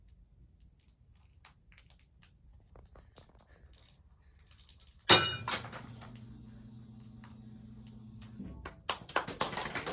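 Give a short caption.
Glass vessel dropped and smashing on a hard floor.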